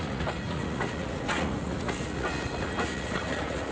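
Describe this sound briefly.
Freight cars of a New York & Atlantic Railway train rolling past close by in a steady rumble, with scattered sharp clacks of wheels over the rail joints.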